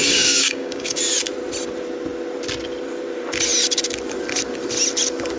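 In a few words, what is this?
power screwdriver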